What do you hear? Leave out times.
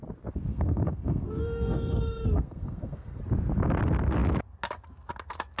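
Hands rummaging through gear in a storage locker: irregular sharp clicks, knocks and clatters as plastic cases and other items are moved about.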